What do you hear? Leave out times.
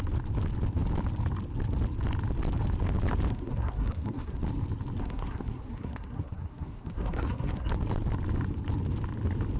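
Loud, steady low rumble of wind buffeting the microphone of a camera on a bicycle being ridden, mixed with the rattle of the bike over the trail and road surface.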